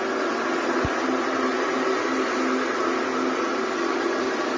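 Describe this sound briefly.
Single-disc rotary floor machine scrubbing a carpet: a steady motor hum with a hiss from the rotating brush on the pile.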